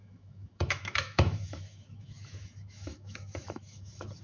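Rolling pin rolled back and forth over a sheet of dough in a plastic tray: a soft rubbing, with a few sharp clacks about a second in, then lighter clicks.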